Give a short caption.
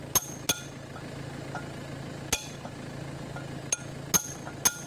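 A steel bar, used in place of a hammer, striking a steel punch held against a truck's front wheel hub: sharp metal-on-metal clinks in irregular bunches of two to four.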